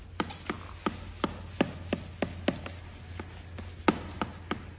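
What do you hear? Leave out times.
Plastic squeegee pushing PPF film over a wet car side mirror in short strokes.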